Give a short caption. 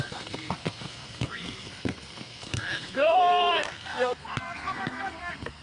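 Soccer balls being kicked and hitting the keeper's gloves and the turf.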